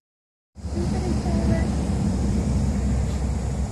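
Outdoor background after a moment of silence: a steady low rumble and a steady high hiss, with faint voices.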